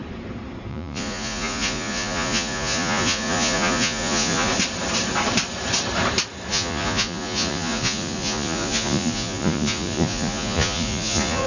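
GWR steam tank locomotive hissing steam, with a quick series of sharp beats of about three to four a second as it pulls away along the platform with its coaches.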